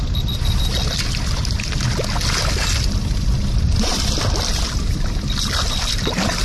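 Water splashing and sloshing as a hooked sea trout thrashes at the surface beside the boat and a landing net is pushed into the water. There are several separate splashes over a low, steady rumble.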